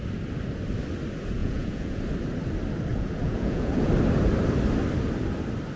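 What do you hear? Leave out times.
Surf washing up the beach and wind rushing over the microphone.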